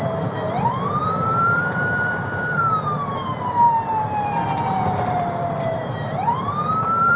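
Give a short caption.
Police car siren on a wail cycle: each cycle rises quickly, holds briefly at the top.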